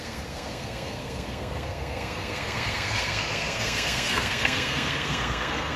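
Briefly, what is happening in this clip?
Outdoor ambience with a steady low rumble.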